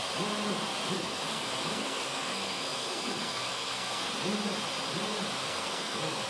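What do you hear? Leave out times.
Craftsman 2 hp router on a CNC machine, spinning a 1/16-inch tapered ball-nose bit and running steadily as it carves lettering into a cedar fence picket. Short rising and falling lower tones come and go underneath as the machine moves the bit.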